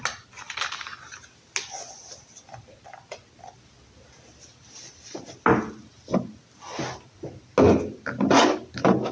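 Handling noises on a lab bench: scattered rustling and a few sharp knocks as safety goggles are put on and a plastic bottle is picked up and set down. The loudest knocks come about five seconds in and again about seven and a half seconds in.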